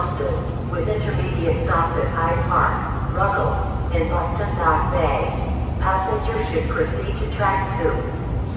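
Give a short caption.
Other people's voices talking in the background, quieter than a close voice, over a steady low hum.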